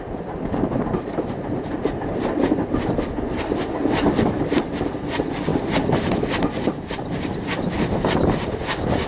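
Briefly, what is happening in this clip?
Rebuilt Bulleid Battle of Britain class steam locomotive 34059 running, heard from on board: a fast, even rhythm of beats over a steady rumble.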